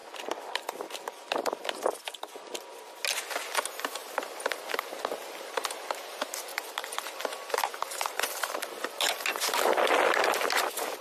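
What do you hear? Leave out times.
A metal shovel scrapes into sandy dirt and tips loads into a plastic tub, making many sharp scrapes and clicks.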